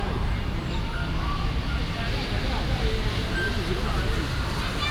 Wenzhou Park, Taoyuan Dist. - in the Park
Children's play area, Croquet, birds sound, traffic sound